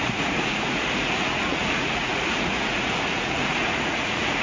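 Muddy floodwater from heavy rain rushing down a concrete channel: a steady, even torrent.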